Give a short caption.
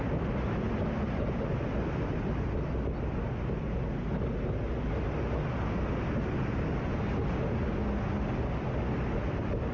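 Steady rush of wind on the microphone over the rumble of the Steel Dragon 2000 steel roller coaster train running along its track at speed.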